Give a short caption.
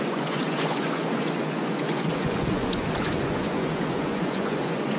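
Steady rush of river current flowing past, heard close to the water's surface.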